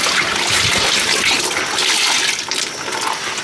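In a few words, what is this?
water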